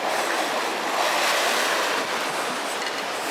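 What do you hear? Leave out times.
Choppy lake waves washing against a concrete pier, with wind.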